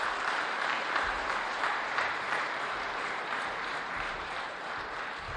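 Audience applauding, a steady clapping that begins to die away near the end.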